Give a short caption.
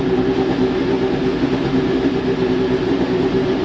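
Audi A4 DTM race car's naturally aspirated 4.0-litre V8 idling and being revved.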